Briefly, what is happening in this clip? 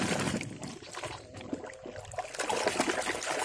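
Muddy puddle water sloshing as a plastic toy truck is swished back and forth through it by hand.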